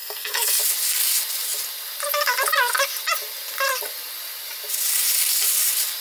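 Raw minced turkey squelching and squeaking wetly as it is squeezed and rolled into balls by hand, with crinkling of the plastic bag it is taken from.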